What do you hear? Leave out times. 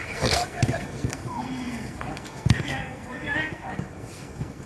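A football being kicked on artificial turf: a handful of sharp thuds spread through the passage of play, with players shouting to each other in between.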